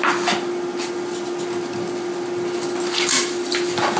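Light handling sounds of a canvas print and wooden stretcher frame on a table while the frame's corners are marked in pencil: a few brief taps and rustles, the sharpest about three seconds in, over a steady low hum.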